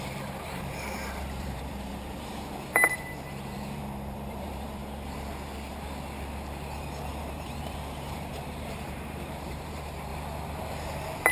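A steady low hum, broken by two sharp clinks that ring briefly: one about two and a half seconds in and one near the end.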